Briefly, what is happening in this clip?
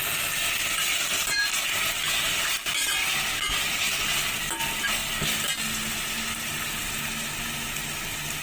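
Beef pieces hit hot oil with garlic in a stainless steel pot and sizzle loudly as they fry, stirred with a metal slotted spatula.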